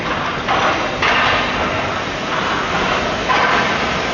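Fukui Railway tram running along street track, a steady rumble with short swells of rail noise about a second in and again near the end.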